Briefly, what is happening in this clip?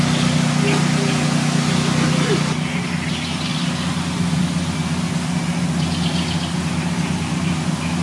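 Outdoor ambience: a steady low hum under a hiss of background noise, with faint voices.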